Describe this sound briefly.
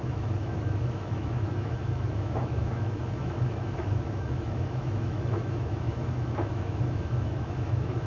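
Arçelik 3886KT heat-pump tumble dryer with inverter motor running mid-cycle: a steady low hum as the drum turns, with laundry tumbling and a few faint knocks.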